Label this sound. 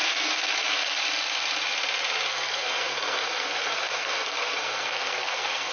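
jigsaw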